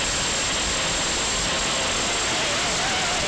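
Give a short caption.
Loud, steady static hiss on the audio of an analog FPV video link, with a faint wavering tone underneath.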